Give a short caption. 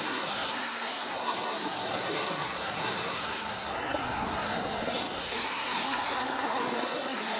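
Cars passing on a wet road, each pass a rising and fading swell of tyre hiss from the wet asphalt with a low engine hum underneath.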